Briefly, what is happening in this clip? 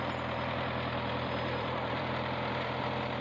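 International Harvester 3500A backhoe-loader engine running steadily at idle.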